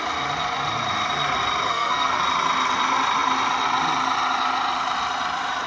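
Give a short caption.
A vehicle passing.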